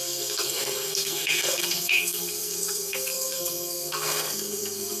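Breaded chicken nuggets frying in a pan of hot oil: a steady sizzle with scattered pops and crackles, over a low steady hum.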